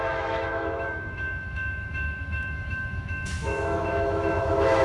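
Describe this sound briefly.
Amtrak P42DC locomotive's horn sounded for a grade crossing: a short blast.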